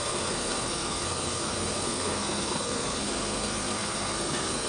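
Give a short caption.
CNC wood router running with a steady hum and whine.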